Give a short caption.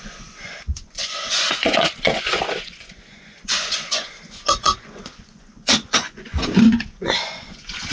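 Water pouring and splashing, probably in food being washed for cooking, with scattered sharp knocks and clicks throughout.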